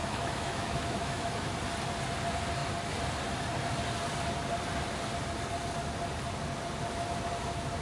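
Fast Cat M16 catamaran ferry under way: a steady low rumble from its diesel engines, with a constant high whine held throughout.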